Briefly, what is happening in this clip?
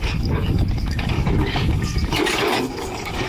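Heavily loaded bullock cart rattling and creaking as a bullock draws it over soft, muddy ground, with a low rumble and scattered clicks and knocks.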